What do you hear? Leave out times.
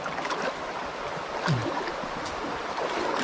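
Creek water running steadily, with small splashes and knocks scattered through it.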